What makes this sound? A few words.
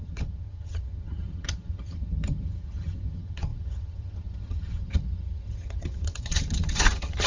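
card pack wrapper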